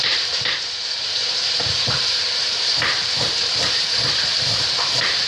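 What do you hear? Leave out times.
Pork ribs frying in hot oil in a kazan, a steady sizzle, with a knife slicing onion on a wooden cutting board in sharp taps that stand out above it. The taps come irregularly.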